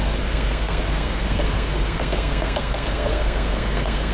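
About ten faint computer mouse clicks at irregular intervals, over a low steady hum of room and recording noise.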